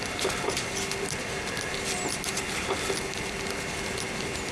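Small screwdriver turning a tiny cover screw into a WLToys V262 quadcopter's plastic motor arm, hand-tightened: faint, scattered little clicks and ticks.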